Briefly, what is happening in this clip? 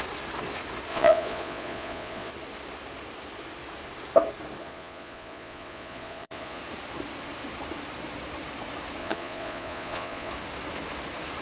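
Steady hiss of rain falling, with a few sharp clinks of something being handled.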